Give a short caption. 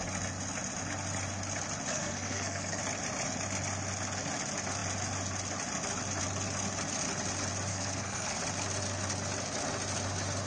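Kubota PRO 688Q full-feed combine harvester running steadily while cutting and threshing rice.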